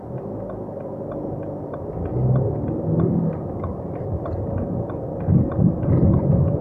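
Interior sound of a 2006 BMW 318d's four-cylinder diesel on the move: a steady low engine and road rumble that grows louder about two-thirds of the way through. A faint, even ticking about three times a second runs over it.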